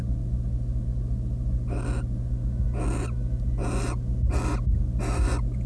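Barn owl giving a series of short hissing calls, about six, coming closer together. A few low thuds come partway through, over a steady electrical hum.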